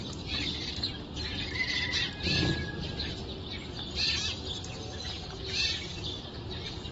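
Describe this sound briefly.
Eurasian tree sparrows chirping faintly.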